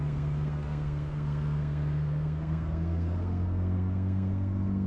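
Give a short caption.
A 130 hp outboard motor runs at cruising speed, driving the boat along.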